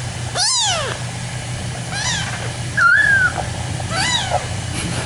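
Very young kitten mewing: four short high-pitched cries, each rising then falling in pitch, the loudest about two and a half seconds in.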